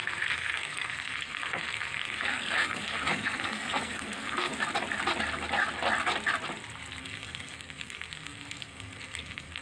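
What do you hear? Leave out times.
An egg frying and sizzling in hot oil in a wok while a spatula stirs and scrapes it into scrambled egg.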